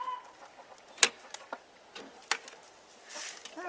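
A hen's drawn-out note trails off at the start. Then the coop's nest-box door is pulled open by its handle, with two sharp knocks about a second and a half apart and a few lighter clicks.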